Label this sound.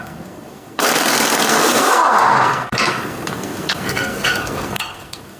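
impact wrench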